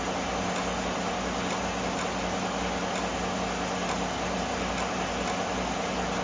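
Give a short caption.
2014 Chevrolet Silverado's engine idling steadily, a constant low hum with faint light ticks over it.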